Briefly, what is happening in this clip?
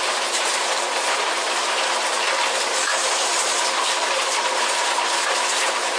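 Light rain shower: a faint, steady hiss of rain with scattered drops tapping close by.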